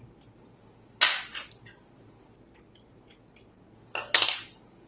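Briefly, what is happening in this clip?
Irregular sharp clicks and light taps of metal tweezers and tiny screws against a dashcam's hard plastic housing.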